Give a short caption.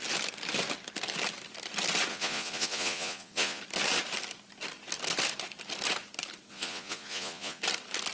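A baby's hands grabbing and pawing at a clear plastic bag of tortilla chips.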